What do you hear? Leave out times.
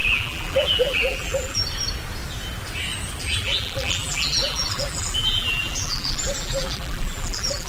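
Woodland songbirds calling and singing over a faint steady background hiss, several birds overlapping with short high calls and trills.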